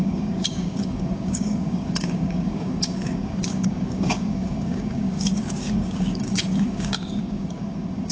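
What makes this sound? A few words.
clicks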